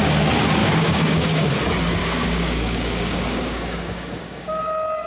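Pesa SA134 diesel railbus passing close by: loud engine and wheel noise that drops to a low rumble and then fades away. A short steady tone sounds about four and a half seconds in.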